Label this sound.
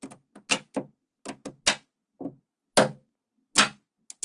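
magnetic balls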